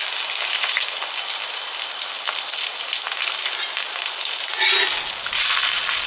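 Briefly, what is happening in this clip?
Eggs, sausages and bread frying on a flat-top griddle.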